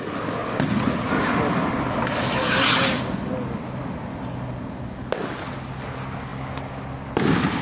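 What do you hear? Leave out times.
Hand-made skyrockets going off.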